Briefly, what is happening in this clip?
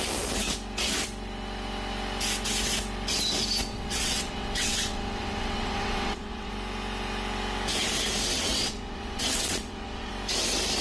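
Compressed-air blow gun hissing as it blows out the passages of a GM 6L80 transmission valve body. Several short blasts with brief gaps.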